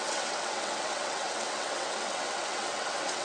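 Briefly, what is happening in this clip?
Pot of chicken, onions and oil cooking on a gas stove: a steady hiss, with a few faint light ticks as spices and ingredients are dropped in.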